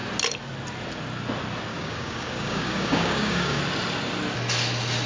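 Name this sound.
traffic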